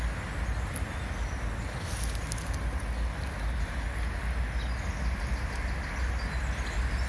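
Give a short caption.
Steady low rumble with a soft hiss: outdoor background noise on a handheld phone's microphone, with no distinct event.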